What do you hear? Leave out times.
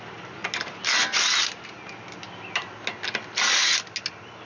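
Cordless impact wrench loosening and spinning off a car's wheel lug nuts in about ten short bursts.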